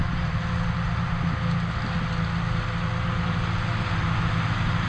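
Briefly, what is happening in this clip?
New Holland tractor diesel engines and a trailed JF forage harvester running steadily while cutting silage. A low engine drone carries a few steady higher tones over it.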